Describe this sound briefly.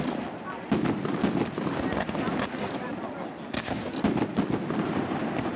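Fireworks display.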